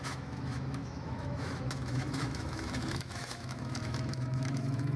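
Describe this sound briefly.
Tin snips cutting through a roll of hexagonal wire mesh: a string of irregular sharp metallic snips and crunches. A steady low hum runs underneath.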